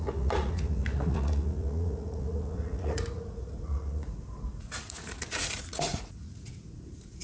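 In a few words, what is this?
pebbles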